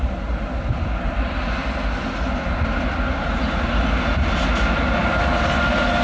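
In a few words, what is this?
freight train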